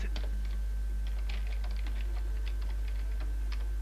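Computer keyboard keys clicking in quick, irregular strokes as a word is typed, over a steady low hum.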